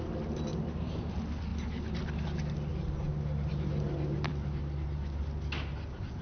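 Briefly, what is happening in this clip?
Two small dogs play-fighting.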